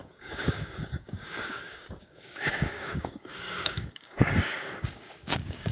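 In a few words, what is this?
breathing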